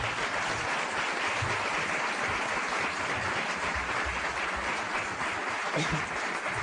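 Audience applauding steadily, a dense sustained clapping that follows the speaker's closing words.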